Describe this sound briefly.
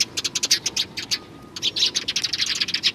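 Eurasian tree sparrows chirping in several long spells of rapid, high chatter.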